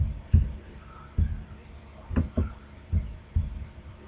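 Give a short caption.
Computer mouse clicking about a dozen times at irregular intervals, short sharp clicks with a dull low knock to them, over a faint steady electrical hum.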